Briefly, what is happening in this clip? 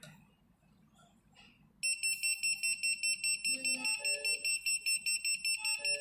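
Tuya WiFi water leak detector sounding its alarm, set off by its probe sitting in water.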